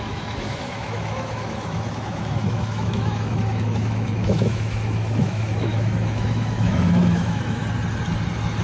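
Classic cars crawling past one after another in slow-moving traffic, their engines running at low speed. A steady low engine hum grows louder through the middle and peaks about six and a half seconds in, and a falling engine note follows near the end as a car passes.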